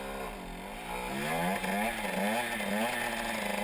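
Motorcycle engine revving: the revs dip and climb back, then run into a string of quick throttle blips, each a short rise and fall in pitch, as the rider holds the front wheel up in a wheelie.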